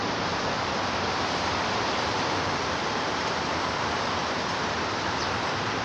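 Steady, even rushing noise with no distinct events, unchanged throughout.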